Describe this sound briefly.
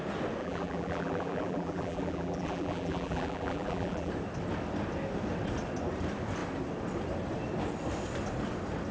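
R68 subway train running at speed, heard from inside at the front window: a steady loud rumble of wheels on rails, with a few brief high squeals.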